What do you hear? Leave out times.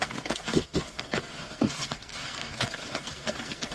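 Wet sponge loaded with a thick paste of powdered cleanser and water being squeezed and worked.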